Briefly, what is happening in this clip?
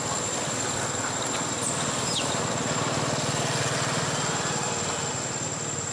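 Outdoor ambience.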